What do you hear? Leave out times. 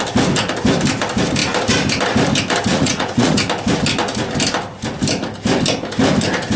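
Fast, continuous clicking and rattling from hand and tool work on a gas furnace's blower motor.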